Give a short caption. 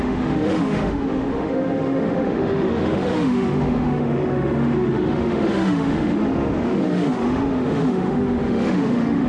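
A pack of 410 winged sprint cars racing on a dirt oval: several V8 engines run at once, their pitch dropping and climbing as the drivers lift and get back on the throttle through the turn.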